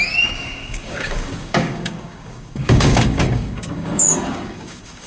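Hinged elevator landing door creaking open with a rising squeal at the start. A loud, heavy thud comes about three seconds in, and a short high squeak a second later.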